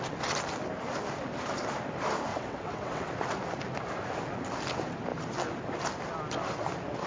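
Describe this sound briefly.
Footsteps of a person walking across a grass lawn: many short, irregular steps.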